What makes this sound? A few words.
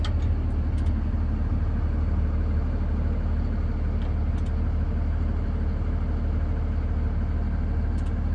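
engine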